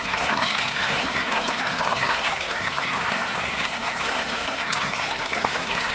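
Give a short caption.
Battered whole chicken deep-frying in a stockpot of hot oil: a steady bubbling sizzle.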